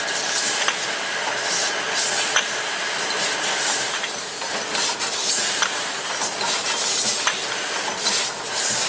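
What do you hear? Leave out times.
Ramune bottling line running: a steady hiss from the filling and sealing machinery, with frequent clinks of glass bottles knocking together as they move along the line.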